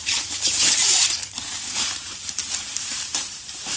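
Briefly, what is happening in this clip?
Crinkly silver foil-laminate protective sleeve crinkling and rustling in irregular bursts, with several louder crackles, as a guitar is slid out of it.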